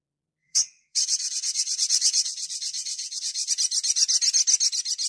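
Olive-backed sunbird (sogon) giving one short high chirp, then, about half a second in, a long rapid trill of high notes at about ten a second that lasts some four and a half seconds and stops short.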